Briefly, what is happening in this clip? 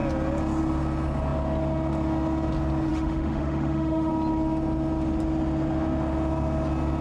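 Hitachi excavator's diesel engine and hydraulic pump running steadily under working load, heard from the cab, as the bucket digs and lifts wet mud. A few clunks from the bucket and arm.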